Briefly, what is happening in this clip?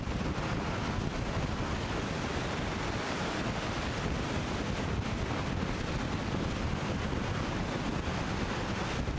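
Steady, loud rush of a car driving along a mountain road: wind buffeting the microphone over tyre and road noise.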